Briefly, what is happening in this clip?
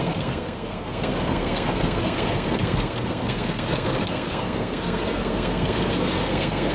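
Hail and heavy rain drumming on a minibus's roof and windscreen, heard from inside the cabin, with a steady low running sound underneath.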